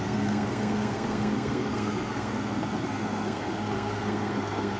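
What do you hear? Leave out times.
Caterpillar D6R XL bulldozer's diesel engine working hard as the dozer pushes through brush.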